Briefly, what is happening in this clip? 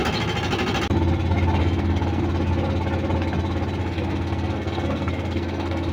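Small boat's engine running steadily, a low drone with a constant pitch.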